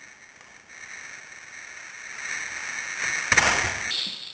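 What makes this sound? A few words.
crash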